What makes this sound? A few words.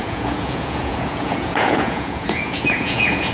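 cricket bat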